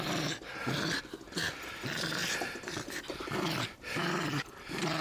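Small Yorkshire terrier growling in rough play while mouthing at a hand: about seven short growls, one after another.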